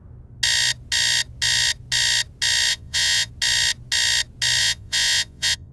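Bedside alarm clock beeping, a harsh buzzing beep about twice a second, ten beeps in all; the last one is cut short as the alarm is switched off.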